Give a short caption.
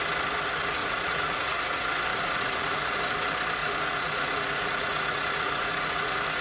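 Stepper-motor CNC milling machine running steadily, its spindle turning a 1 mm end mill that is cutting a narrow groove into a screw head. A steady whine and hum with no breaks.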